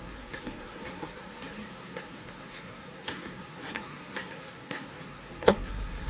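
Footsteps on the wooden planks of a pier: light, sharp clicks at walking pace, about two a second, with one louder knock near the end. Wind rumbles on the microphone at the start and again near the end.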